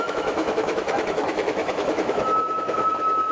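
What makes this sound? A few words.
steam locomotive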